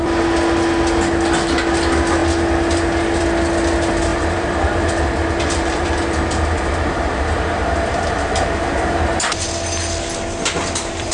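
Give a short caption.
Die-casting machine running with a steady hum and a constant whine from its hydraulic drive, over scattered metallic clinks and knocks.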